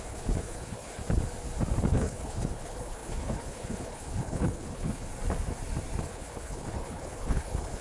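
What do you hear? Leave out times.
TLK passenger train coach running along the line, its wheels clattering over rail joints in irregular knocks over a steady rolling rumble, heard from an open window.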